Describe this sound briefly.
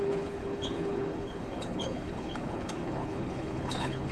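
Commonwealth Railways NSU-class diesel-electric locomotive NSU 52 running slowly past, its Sulzer diesel engine rumbling steadily.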